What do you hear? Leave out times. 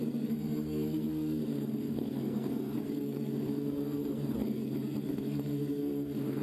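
Quadcopter's electric motors and propellers whining steadily, recorded by a camera mounted on the craft, the pitch shifting as the throttle changes. Rushes of wind noise come in a few times.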